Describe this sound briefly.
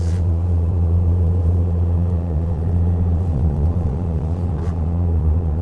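Car on the move, heard from inside the cabin: a steady low rumble of tyres and engine, with a few light knocks.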